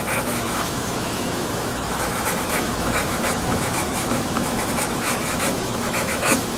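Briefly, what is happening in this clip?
A 2B graphite pencil scratching faintly on drawing paper in many short, quick shading strokes.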